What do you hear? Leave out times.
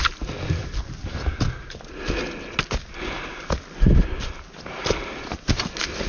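A hiker's footsteps on a leaf-covered rocky trail: irregular steps through dry leaves, with sharp clicks and knocks of a trekking pole tip striking rock.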